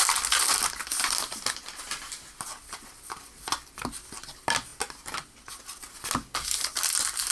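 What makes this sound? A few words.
card pack wrapper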